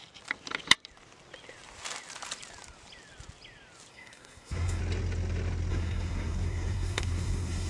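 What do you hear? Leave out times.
Crackling and clicking of dry bark, pine needles and twigs as a felled pine log's cut end is handled on the forest floor.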